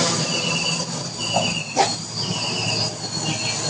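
Insects chirping in repeated pulses about half a second long, over the faint steady hum of a small quadcopter's electric motors and propellers in flight. One sharp click about halfway through.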